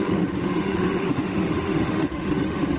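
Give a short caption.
Steady vehicle noise, loud and unchanging, with its weight in the low-middle range.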